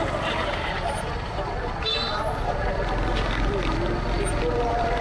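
Busy street traffic heard from a moving motorcycle: a steady low rumble of engines and road, with people's voices in the mix. There is a sharp click about one and a half seconds in, and a steady held tone sets in near the end.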